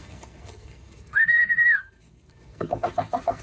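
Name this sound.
whistle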